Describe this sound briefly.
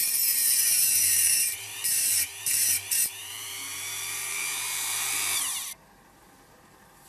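Hand-held rotary tool with a cut-off disc, running at speed.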